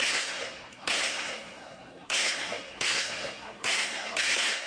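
Handgun fired six times in just over four seconds, at an uneven pace, each shot sharp with a short echo.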